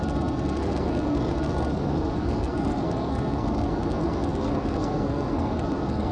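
Steady cabin roar of an Airbus A320-family airliner in flight, heard from a window seat beside the wing-mounted jet engine: engine and airflow noise, with a faint steady whine from the engine.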